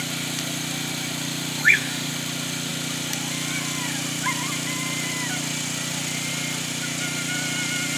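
Steady low engine-like hum from a running motor, with faint chirping calls over it and one brief, louder rising call about one and a half seconds in.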